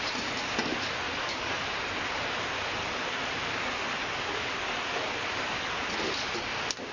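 Popcorn kernels sizzling in hot oil in an aluminium pot, a steady hiss, with a few light scrapes and clinks of the metal spoon stirring them; the kernels have not started popping yet.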